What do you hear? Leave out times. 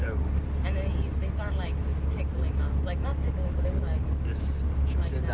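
Express bus engine and road drone heard from inside the cabin, low and steady.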